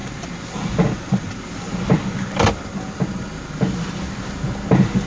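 A series of sharp, irregular clacking knocks from under a 2018 Toyota Fortuner as its brakes are applied, over the steady drone of its idling engine. The loudest knocks come about two and a half seconds in and again near the end. The knocking comes from a broken alarm horn that had come loose from its bracket bolt.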